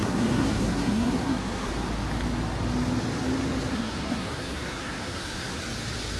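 Steady city street traffic noise, with a vehicle engine's low hum that fades out about four or four and a half seconds in.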